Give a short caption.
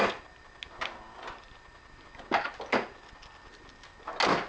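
Ford Mondeo's central-locking door lock actuators clunking as the remote is worked, with the outer door handle being tried; a string of short sharp clicks and clunks.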